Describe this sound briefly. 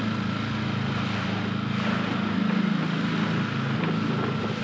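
Small outboard motor running at a steady, even pitch, pushing an inflatable boat along, with wind and water rushing past the hull.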